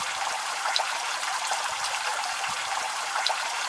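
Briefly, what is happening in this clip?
Heavy rain falling onto a water surface: a steady splashing hiss with scattered sharp drop splashes.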